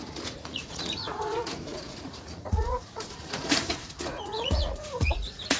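Chickens clucking: short, repeated bending calls from hens and a rooster, broken by a few dull thumps in the second half.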